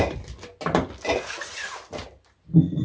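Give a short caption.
Glass mason jars being handled: clinks and knocks as they are lifted from their cardboard box, their metal lids taken off and the jars stood on a wooden counter. The sounds come in several separate bursts with short gaps between them.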